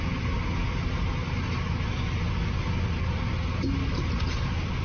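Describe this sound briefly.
Engine idling, a steady low rumble.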